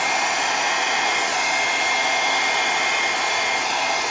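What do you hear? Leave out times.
Hair dryer switched on.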